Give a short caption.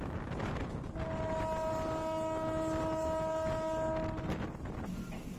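Diesel locomotive horn sounding two long blasts, each a steady chord of several tones, over the rumble and rail clatter of the moving train.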